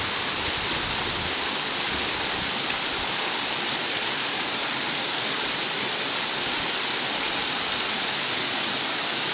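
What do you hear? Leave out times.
Inflow water rushing and churning over rocks and a fallen branch as it pours into a reservoir: a steady, even hiss of white water.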